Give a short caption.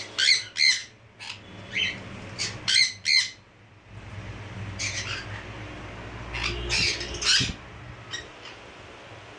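Jenday conure screeching: a series of loud, harsh, shrill squawks in two bouts.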